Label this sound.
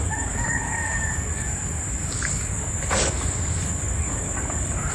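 rooster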